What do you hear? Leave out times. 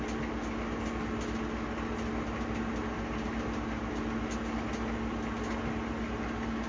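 Pinacho SP/250 tool-room lathe running with its power cross feed engaged, the cross slide traversing under feed. Its gearing gives a steady hum with a constant low drone.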